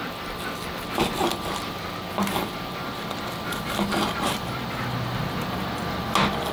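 Four sharp knocks and clinks of a knife against a cutting board while smoked sausages are sliced, the loudest near the end.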